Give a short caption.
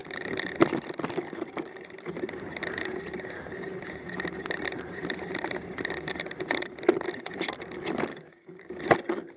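Mountain bike riding along a dirt singletrack dusted with snow and leaves: steady tyre-rolling noise broken by frequent knocks and rattles over bumps.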